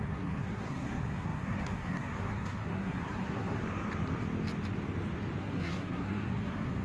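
Steady low rumble of outdoor city ambience, with a few faint ticks.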